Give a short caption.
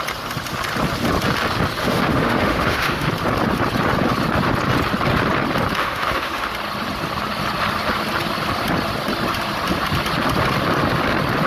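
Wind rushing and buffeting against the microphone at the open window of a moving vehicle, with the vehicle's road noise underneath; it comes and goes in uneven gusts.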